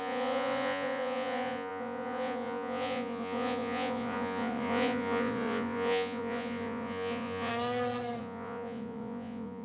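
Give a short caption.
Ski-Doo 600 RS snowmobile's two-stroke twin engine running hard at high, nearly steady revs while skimming across open water, a loud whine with small rises and dips in pitch.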